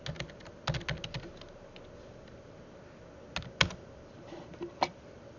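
Typing on a computer keyboard: a quick run of keystrokes over the first second and a half, then a few louder single clicks later on.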